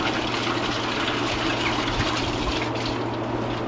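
Water running steadily through an open drain, over a steady low mechanical hum.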